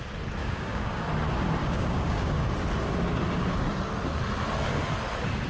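Steady noise of traffic on a busy city road, with wind buffeting the microphone in a low, uneven rumble.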